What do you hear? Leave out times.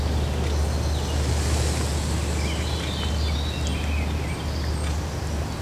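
Outdoor ambience: distant birds singing in short, hopping high notes over a steady low rumble.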